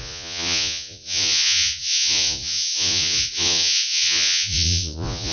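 Long-handled stiff scrub brush scrubbing the grout lines of a ceramic tile floor. It works in repeated back-and-forth strokes, about eight rasping strokes at roughly one and a half a second.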